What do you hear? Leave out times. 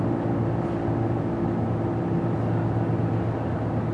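Steady low mechanical hum of a running motor or engine, holding several steady tones.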